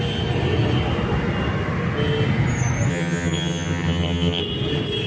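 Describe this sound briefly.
Steady, loud outdoor din at a fairground entrance: a constant low rumble of traffic and engines.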